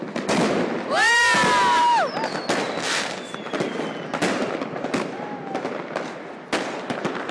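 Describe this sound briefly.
Street fireworks and firecrackers going off all around, a dense run of sharp bangs and crackles.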